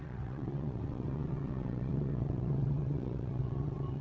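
An engine running with a low, steady hum that grows louder about two seconds in and eases off slightly near the end.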